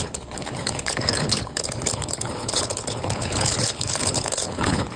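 Uncooked dry pasta rattling and clicking as it is shaken out of its plastic bag and scattered into the slow cooker.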